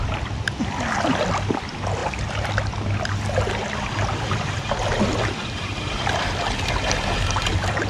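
Shallow creek water trickling and gurgling in many small splashes, over a steady low hum.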